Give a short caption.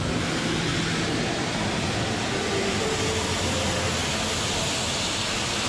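Steady rushing noise of a moving vehicle.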